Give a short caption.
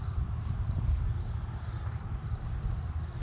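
Insects chirping in the grass.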